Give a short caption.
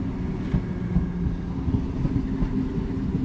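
ICE electric train rolling slowly past along the platform.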